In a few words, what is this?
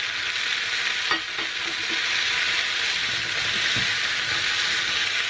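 frying pan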